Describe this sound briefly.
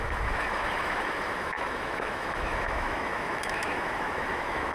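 Steady rushing of a river running over rocks.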